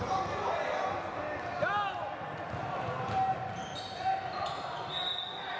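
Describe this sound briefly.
Basketball game in a gym: a ball dribbling on the hardwood floor and players' and spectators' voices, echoing in the large hall.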